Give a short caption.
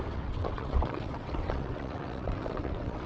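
Wind buffeting the microphone and water moving against a boat on open water, with scattered light clicks and knocks.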